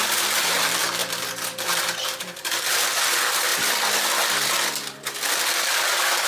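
Baking parchment crinkling and rustling loudly in irregular surges as a freshly baked sourdough loaf wrapped in it is lifted out of a roasting dish and handled.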